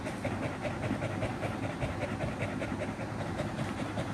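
A dog panting faintly in a quick, even rhythm.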